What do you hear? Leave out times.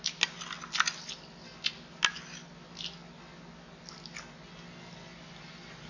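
Close-miked mouth sounds of chewing food, with a handful of sharp clicks of a metal fork against the wooden serving board as it picks through pancit noodles.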